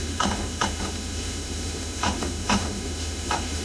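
Spatula scraping and knocking against a non-stick frying pan while stirring chicken, onion and flour frying on low heat, over a faint steady sizzle. About five sharp scrapes come at uneven intervals, the loudest near the start.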